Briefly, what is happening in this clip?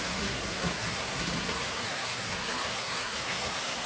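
Steady rain.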